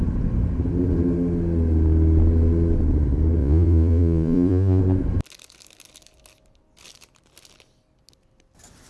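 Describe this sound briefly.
Kawasaki ZX-14R's inline-four engine running through an Akrapovič exhaust at fairly steady revs.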